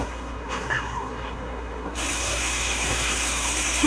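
Bathroom sink faucet running a thin stream of water onto a cat lying in the basin: a steady hiss that grows louder about two seconds in. A faint short cat sound comes about a second in, and right at the end loud, quick pulsing sounds begin.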